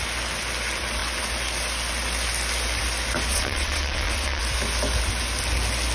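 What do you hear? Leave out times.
Shrimp and scallops sizzling in sauce in a pan while being stirred with a spatula, with a couple of light taps of the spatula on the pan.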